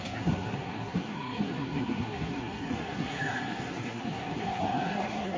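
CPTM electric multiple-unit train running along the platform: a steady rumble of wheels and cars, with an electric motor whine that falls slowly in pitch.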